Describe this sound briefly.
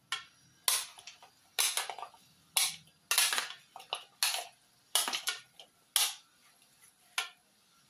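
Two forks clinking and scraping against a glass bowl as a salad is tossed: a string of short, irregular clattering strokes.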